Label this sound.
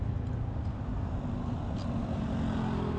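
traffic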